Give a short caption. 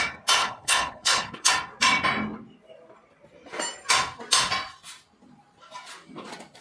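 Metal-on-metal hammer strikes on the steel parts of an electric reel grass cutter under repair, each ringing briefly.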